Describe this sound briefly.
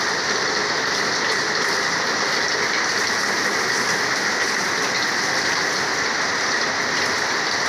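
Steady, heavy rain falling on tree foliage, grass and a gravel driveway, with a few louder single drops tapping close by.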